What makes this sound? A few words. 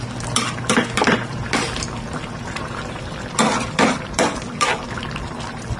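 ladle and pan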